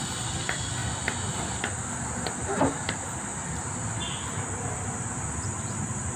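Steady high-pitched chirring of insects in grassland, with a few faint clicks and one louder short knock about two and a half seconds in.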